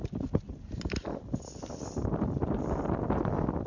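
Wind rumbling on the phone's microphone, heavier from about halfway through, with scattered knocks and rustling from the phone being handled.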